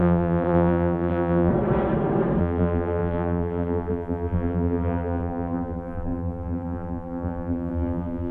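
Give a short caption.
Boeing 737 airliner's twin jet engines at climb power as it passes overhead after takeoff.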